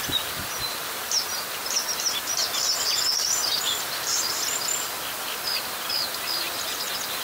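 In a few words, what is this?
bird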